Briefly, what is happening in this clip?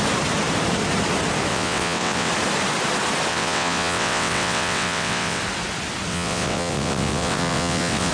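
Surf breaking and washing up a sandy beach, a steady rush of water that swells and fades in slow surges, with wind buffeting the microphone.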